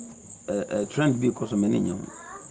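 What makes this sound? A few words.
cricket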